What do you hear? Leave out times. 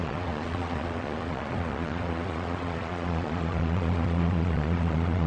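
Motorboat engine running steadily at slow cruising speed, with the hiss of water and wind around the hull.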